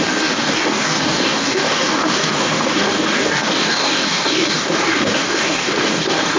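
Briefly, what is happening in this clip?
Steady outdoor background hiss.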